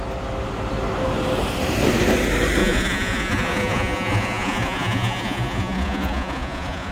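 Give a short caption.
Road traffic.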